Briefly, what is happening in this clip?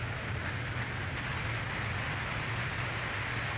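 Steady rush of wind and road noise, with a low rumble underneath, from a Ford Fiesta ST driving at speed.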